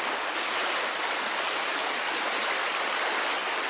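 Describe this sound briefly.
Shallow stream rushing over stones and gravel riffles: a steady, even sound of flowing water.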